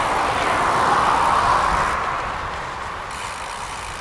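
Steady rushing noise of a bicycle ridden at about 20–24 km/h, with wind over the action camera's microphone and the tyres rolling on the path. It eases a little after about two seconds.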